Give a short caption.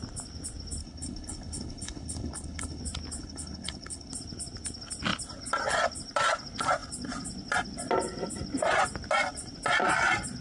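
Metal spoon scraping and clinking against a metal frying pan and cooking pot in quick runs of strokes, as a fried mixture is scraped out of the pan into the pot. Crickets trill steadily in the background.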